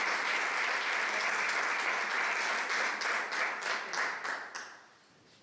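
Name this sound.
audience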